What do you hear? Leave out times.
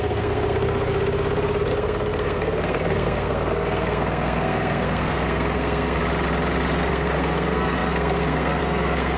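The Lanz Alldog A 1806's two-cylinder diesel engine running steadily as the tractor drives along, heard from the driver's seat.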